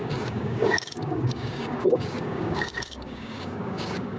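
Coins clinking and dropping: a few sharp metallic chinks, the loudest just after two seconds in, as change is being got at a car wash.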